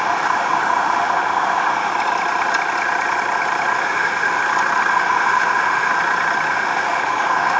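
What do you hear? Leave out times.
Steady, muffled mechanical hum recorded underwater.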